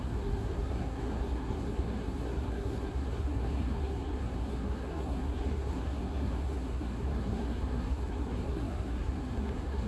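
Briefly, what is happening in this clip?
16V280ZJA V16 locomotive diesel engine idling, a steady, deep sound that does not change.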